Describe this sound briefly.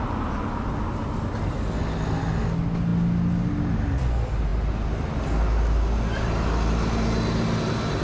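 Busy street traffic with a bus engine running close by.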